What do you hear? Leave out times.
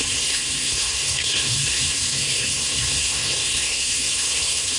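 Cumin seeds and chopped ginger frying in hot oil in an aluminium pressure cooker: a faint, steady sizzle with a few small spits.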